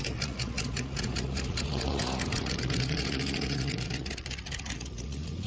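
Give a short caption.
A 1950s Cunningham sports-racing car's engine idling loud and lumpy, with a fast, even beat.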